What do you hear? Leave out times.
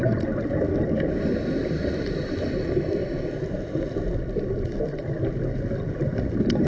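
Underwater sound through a dive camera's housing: a steady low rumble with the faint drone of boat engines passing overhead.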